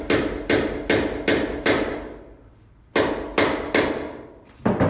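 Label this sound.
mallet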